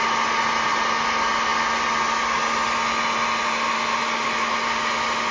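Heat gun running on its high setting, blowing a steady rush of air with a constant motor whine.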